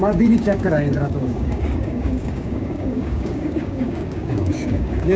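Domestic pigeons cooing.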